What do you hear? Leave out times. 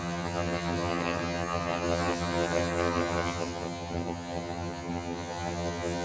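Ocean surf breaking and washing up a sandy beach.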